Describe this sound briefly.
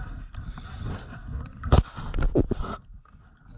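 Water sloshing and splashing close to the microphone.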